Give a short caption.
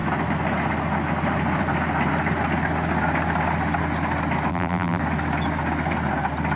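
Komatsu D85E-SS crawler bulldozer's diesel engine running under steady load, with the clatter of its steel tracks and the scrape of earth and rock pushed by the blade.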